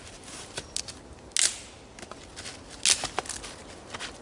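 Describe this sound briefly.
Dead branch being snapped by hand into short lengths.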